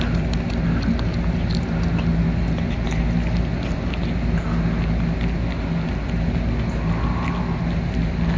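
A cat chewing and biting at raw turkey giblets: a run of small, irregular clicks and smacks, with a steady low hum underneath.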